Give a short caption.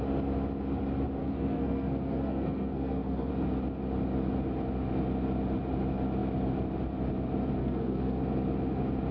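BMW F800GT's 798 cc parallel-twin engine running steadily under the rider at an even cruising speed, its note holding at a nearly constant pitch.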